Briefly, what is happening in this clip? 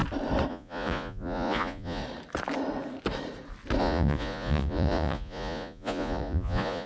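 A trail runner's footfalls on a mountain trail in a steady rhythm, with heavy, close panting from the runner's exertion on the climb, picked up by a chest-mounted camera.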